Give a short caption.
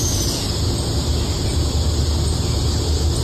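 Outdoor summer ambience of insects chirping and buzzing steadily.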